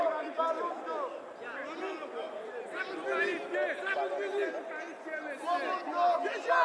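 Several men's voices shouting and calling out across a football pitch, overlapping in loose chatter.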